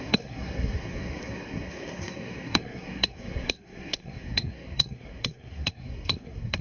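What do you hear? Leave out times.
Geological pick hammer striking a hard stone in sharp metal-on-rock taps with a short ringing edge. A few spaced strikes come first.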